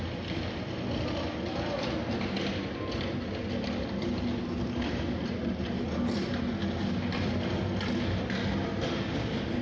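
Indoor shopping-centre ambience: a steady hum of the large hall with indistinct distant voices and scattered light knocks, busier in the second half.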